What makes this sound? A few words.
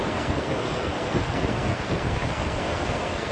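wind and surf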